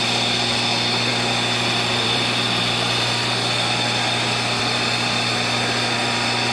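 Steady hum of an electric motor running continuously, over a hiss of flowing water.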